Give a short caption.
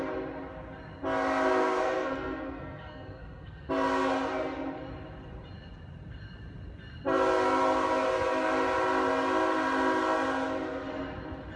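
Multi-chime air horn of a CSX GE ET44AH locomotive blowing a string of blasts as the train approaches, the pattern locomotives sound for road crossings. About seven blasts, mostly short.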